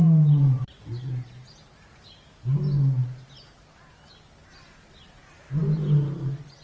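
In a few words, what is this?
tiger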